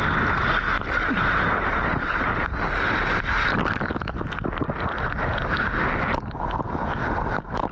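Wind and rushing water buffeting a GoPro 8's microphone while riding a breaking wave, with spray splashing against the lens. About six seconds in, the sound turns duller as the camera is washed under the water.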